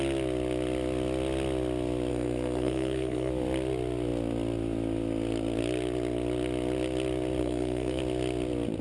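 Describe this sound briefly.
Off-road vehicle engine running under throttle over sand, its pitch rising and falling as the throttle is worked, with a few brief dips where it is rolled off, heard from the rider's helmet.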